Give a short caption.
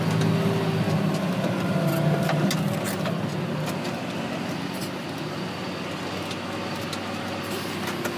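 John Deere tractor's diesel engine running steadily under load, heard from inside the cab, while it pulls a Simba X-Press disc cultivator through soil.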